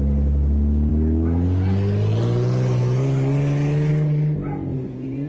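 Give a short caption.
A vehicle engine accelerating hard.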